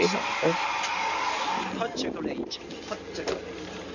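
A young man speaking briefly in Japanese, then a steady hum of outdoor background noise that drops away about halfway through.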